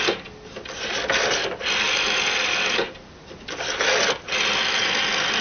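Rotary dial of a wall-mounted telephone being turned and released, whirring and clicking back as the number 100 is dialed: a short run at the start, then two longer runs of about two seconds each for the zeros.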